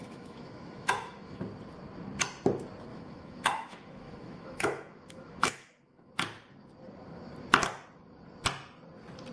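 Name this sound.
slime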